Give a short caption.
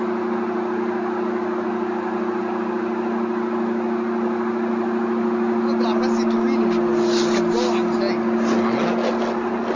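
A faint, steady two-note hum.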